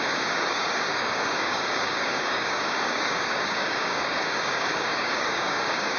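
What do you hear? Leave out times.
Steady rushing hiss of wind over a motorcycle-mounted camera while riding, even in level throughout; no engine note can be picked out.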